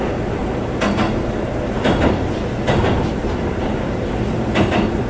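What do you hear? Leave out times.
Running sound of a Keikyu 600 series electric train heard on board: a steady rumble of wheels on rail.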